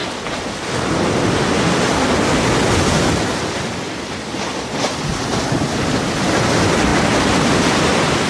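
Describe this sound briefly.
Ocean surf: waves breaking and washing ashore.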